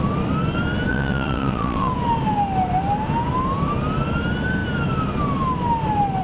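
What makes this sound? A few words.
ambulance siren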